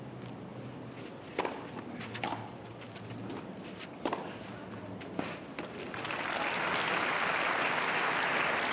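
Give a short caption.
Tennis rally: a few sharp racket-on-ball strikes at uneven spacing.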